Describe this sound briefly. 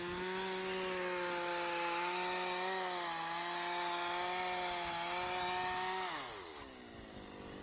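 Kawashima two-stroke chainsaw held at full throttle while cutting through a thick log, its pitch steady with small dips as the chain bites.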